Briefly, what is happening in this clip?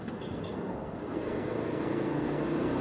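Single-cylinder engine of a new BS6 Bajaj 220 motorcycle running under way.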